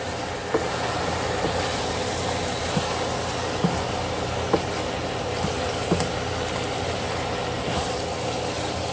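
Chicken thighs frying in a nonstick pan with a low sizzle as a silicone spatula stirs them, tapping lightly against the pan every second or so, over a steady low hum.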